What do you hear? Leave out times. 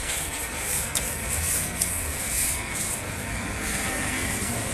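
Long-handled brush scrubbing the soapy metal side of a fuel tanker's tank, in repeated bristle strokes, over a steady low rumble.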